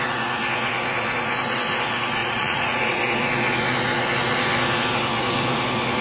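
xTool S1 20W diode laser engraver running while it engraves: a steady fan whir with faint whining from the laser head's drive as it sweeps back and forth.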